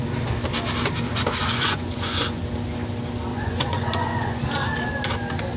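Screwdriver working the screws out of a TV Plus set-top box's plastic case: short scraping clicks and rasps, bunched between about half a second and two seconds in, with a few fainter clicks later.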